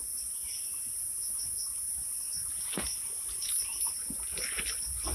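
Steady, high-pitched chorus of insects such as crickets, with a few brief rustles, the loudest about three and a half seconds in.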